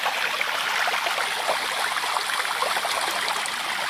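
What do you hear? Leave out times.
Flowing stream water, running steadily and evenly throughout.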